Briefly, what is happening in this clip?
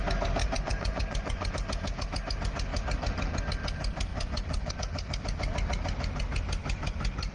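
Diesel tractor engine idling with a steady, rapid, even pulsing beat, just after starting.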